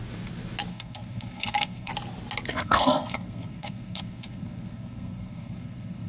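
A run of short, sharp clicks and taps from about a second in to about four and a half seconds, with a brief noisier rustle near the middle. A small glass jar of edible gold flakes is being handled, tapped and shaken with chopsticks as gold leaf is sprinkled onto fried chicken, picked up close by ASMR microphones.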